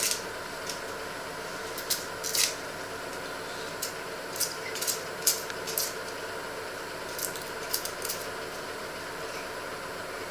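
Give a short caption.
An onion being peeled by hand with a small paring knife: the dry, papery skin tearing and crackling in scattered short clicks and scratches.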